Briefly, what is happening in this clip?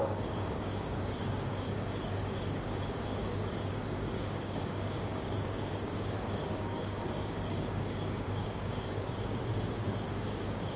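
Night insects such as crickets chirring steadily, a high, pulsing chorus.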